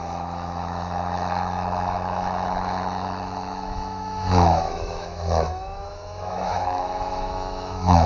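Goblin 500 Sport electric RC helicopter in flight: the steady drone of its rotors with the whine of the motor and drive. Loud blade whooshes with sliding pitch come about four and a half and five and a half seconds in and again near the end as it manoeuvres.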